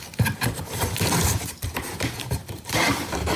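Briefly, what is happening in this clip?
A cardboard shipping box being cut open with a pocket knife: a string of short scraping and tearing sounds as the blade slits the packing tape.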